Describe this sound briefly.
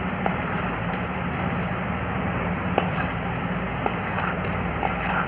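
Metal spoon stirring thick semolina cake batter in a stainless steel bowl, with scattered light scrapes and clicks against the bowl's side over a steady background hum.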